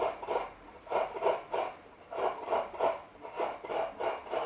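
Coconut half being scraped by hand against the round serrated metal blade of a traditional wooden coconut-grater stool, grating the white flesh into flakes. Short scraping strokes come about three to four a second in quick runs, with brief pauses between runs.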